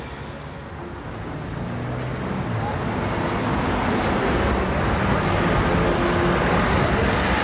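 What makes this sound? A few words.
road traffic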